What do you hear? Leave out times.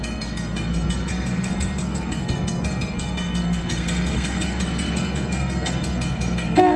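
Union Pacific diesel locomotive sounding its horn for a grade crossing in the standard long, long, short, long pattern, the last blast held as it reaches the crossing. Its engine rumble grows steadily louder as it approaches, with the crossing bell ringing throughout.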